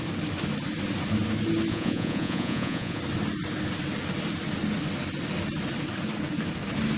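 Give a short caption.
Food sizzling steadily in a hot frying pan as it is stirred with a wooden spatula.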